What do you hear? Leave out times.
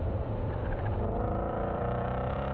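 2017 Shelby GT350's 5.2-litre flat-plane-crank V8 at full throttle on track, heard through a microphone at the exhaust.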